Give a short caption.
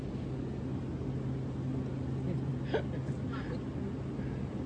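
Supermarket background: a steady low hum from the store's equipment, with scattered voices and a few sharp clicks and clatters.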